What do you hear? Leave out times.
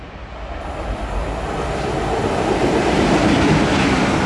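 Container freight train passing through on the near track.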